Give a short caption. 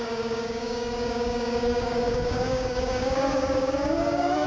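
FPV quadcopter's motors and propellers whining at a steady pitch that dips and rises with the throttle.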